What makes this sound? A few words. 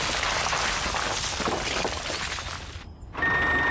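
sand, reversing beeper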